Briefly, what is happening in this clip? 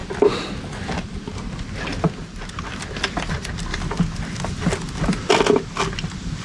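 Hands fitting a motorcycle alarm module and its wiring back into place under the battery: scattered small clicks and taps of plastic and wires being handled.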